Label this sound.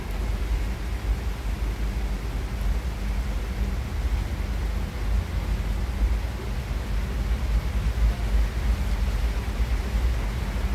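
rain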